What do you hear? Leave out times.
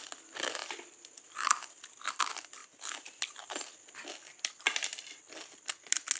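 Crisp fried rice-flour murukulu (chakli) being bitten and chewed close to the microphone: a run of irregular crunches, crunchy as a well-fried murukku should be.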